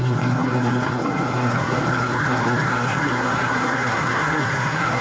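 Steady, loud electrical hum of a homemade pulsed low-resistance coil rig driving a motor, a low droning tone with a whir over it. The builder takes the hum for back EMF at work.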